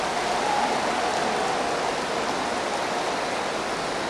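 Large audience applauding steadily in a hall, with faint crowd voices in it, greeting a conversion to Islam just completed.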